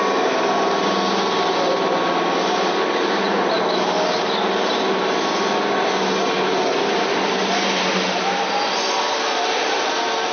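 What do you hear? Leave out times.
Keihan 2600 series electric train standing at a station platform.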